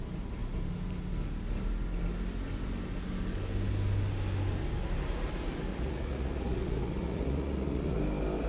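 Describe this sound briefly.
Steady low rumble of a motor vehicle engine.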